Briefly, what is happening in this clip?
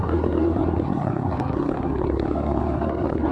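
Dirt bike engine running loud under changing throttle.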